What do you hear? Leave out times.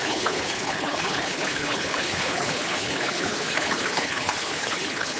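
Fish deep-frying in a large wok of hot oil, the oil sizzling and bubbling steadily.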